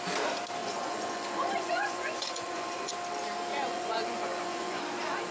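Chain swing ride running: a steady mechanical hum with a few sharp clicks.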